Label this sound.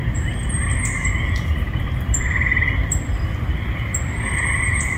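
frog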